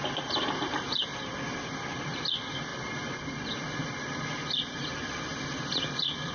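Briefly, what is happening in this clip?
Freight cars rolling past: a steady rumble of steel wheels on rail.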